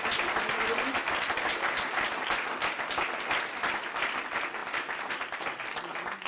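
Audience applause in a hall, many people clapping together, starting strongly and fading towards the end.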